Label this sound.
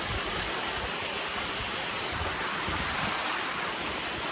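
waterfall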